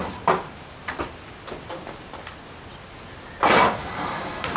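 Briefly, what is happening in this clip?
A metal electric range scraping along a concrete driveway as it is shimmied and dragged.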